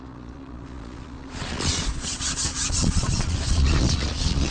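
A rasping, rubbing noise starts about one and a half seconds in and carries on over a low rumble.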